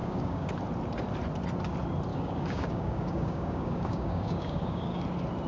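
Footsteps on asphalt: a handful of light, irregular clicks over a steady low background rumble.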